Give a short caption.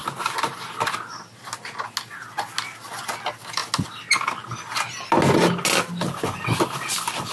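Tissue paper rubbing and wiping over a cassette boombox's plastic cabinet.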